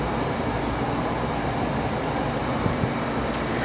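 Steady background rumble with a hiss, even in level throughout.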